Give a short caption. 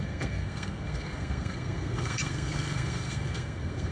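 Steady low rumble of road traffic.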